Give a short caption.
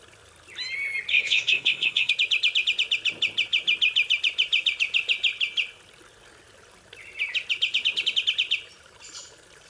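Kapas tembak (a bulbul) singing.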